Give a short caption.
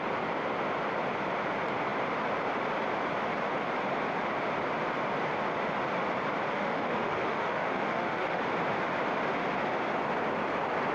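Heavy rain falling steadily on leaves and waterlogged ground, a dense, even hiss without a break.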